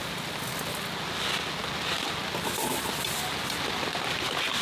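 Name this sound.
rice pouring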